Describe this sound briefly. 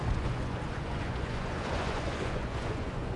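Westport 164 superyacht cruising past: water rushing along its hull with a steady low rumble underneath, and wind buffeting the microphone.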